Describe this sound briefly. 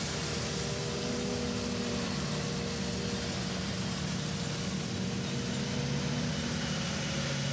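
Self-propelled forage harvester running under load as it chops corn for silage: a loud, steady engine drone over a constant hiss.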